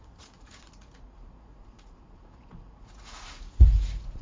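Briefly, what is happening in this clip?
Foil trading-card pack wrappers being torn open and crinkled, in repeated short rustling bursts.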